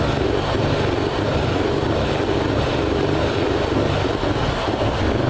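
Electric hand mixer running steadily at high speed, its beaters whipping chilled cream in a bowl.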